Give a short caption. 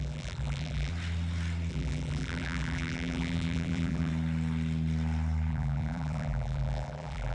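Cessna 172 light aircraft's piston engine and propeller at full takeoff power during a grass-runway takeoff.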